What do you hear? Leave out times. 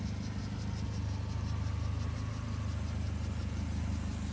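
1987 Alfa Romeo Spider Quadrifoglio's twin-cam four-cylinder idling steadily as it warms up after a cold start. Its exhaust note is a deep, even rumble, a little louder than stock because the stock muffler has been removed, leaving only a glass pack behind the axle.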